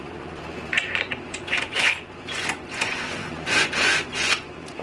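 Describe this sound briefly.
Cordless drill running into a melamine particleboard cabinet panel.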